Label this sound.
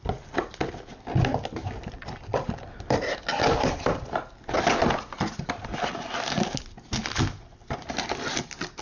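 cardboard box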